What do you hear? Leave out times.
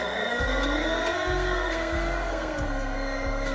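Ford Mustang's engine held at high revs during a burnout, rear tyres spinning.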